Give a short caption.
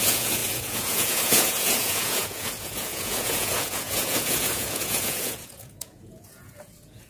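Dry onion and garlic skins rustling and crackling in stretches as they are handled and pressed into potting soil.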